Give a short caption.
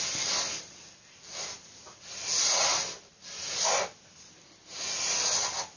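Felt-tip marker tip rubbing across paper as a drawing is inked.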